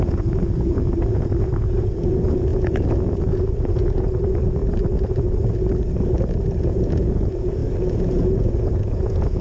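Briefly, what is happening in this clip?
Cyclocross bike being ridden over rough off-road ground: a steady loud rumble of tyres and bike, with wind buffeting the microphone and a few light knocks.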